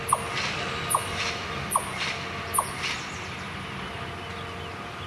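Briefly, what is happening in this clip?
A train rolling past with a steady low rumble and sharp clicks from its wheels on the track.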